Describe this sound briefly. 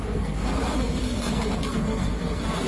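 Water sloshing and splashing as a person wades into a cold-water bathing pool and dunks, over a steady outdoor rumble and a faint murmur of voices.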